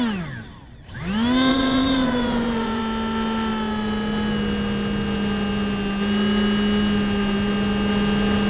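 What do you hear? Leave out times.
RC plane's electric motor and propeller, heard from a camera on board.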